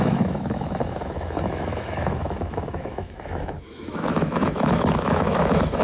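A hand carpet cutter's blade slicing along a seam edge through the carpet backing, a rapid crackling rasp. It breaks off briefly about three and a half seconds in, then goes on louder.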